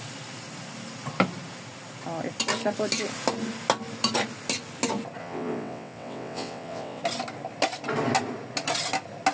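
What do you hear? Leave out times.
Stir-frying in a metal wok.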